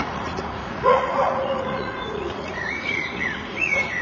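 A dog gives a short bark-like call about a second in, then a small bird sings a few warbling chirps near the end.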